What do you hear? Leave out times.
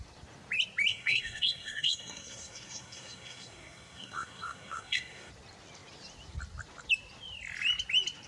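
Bokmakierie singing.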